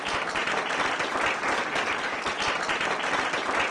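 Audience applauding at the end of a talk: many hands clapping in a loud, steady, dense patter.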